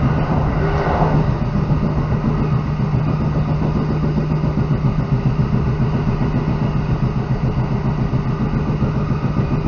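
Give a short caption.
Running noise of an electric train heard from inside the passenger car: a steady rumble of wheels on rail under a constant low drone.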